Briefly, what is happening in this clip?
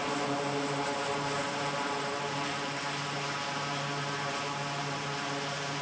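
E-2 Hawkeye's twin Allison T56 turboprop engines running steadily as the aircraft taxis: a steady low propeller hum with a hiss over it.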